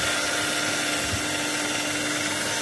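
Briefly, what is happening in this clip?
Cordless drill running steadily at constant speed, spinning a small bit inside an electric fan motor's end housing to scour hardened gummed residue out of the sleeve-bushing seat.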